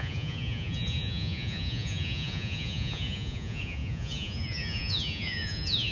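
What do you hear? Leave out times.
Songbirds singing outdoors.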